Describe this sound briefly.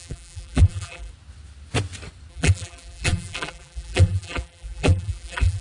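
A long-handled metal digging spade chopping into dry, root-filled soil to dig out a wild yam tuber.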